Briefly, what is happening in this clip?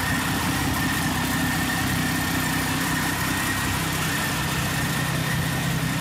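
Supercharged 750 cubic inch Ranger V-12 aircraft engine idling steadily, with a steady high whine over the engine note.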